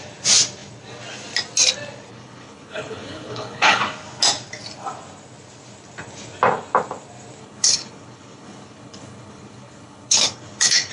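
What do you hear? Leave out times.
Metal spoon clinking and scraping against a glass bowl and a ceramic serving plate as salsa is scooped out and spooned on top, in a dozen or so separate, irregular clinks.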